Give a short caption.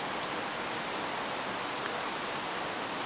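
Steady, even hiss of running water with a few faint ticks like drips.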